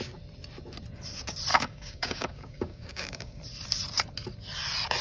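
Pages of a hardcover picture book being turned by hand: paper rustling with a few light ticks and taps, then a longer swishing page turn near the end.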